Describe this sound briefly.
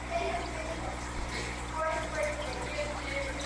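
Steady hum and water trickle of aquarium equipment.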